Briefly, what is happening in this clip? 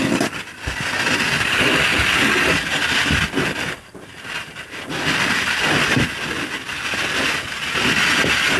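Small plastic toy train cars dragged on a string, their wheels rolling and scraping across the floor.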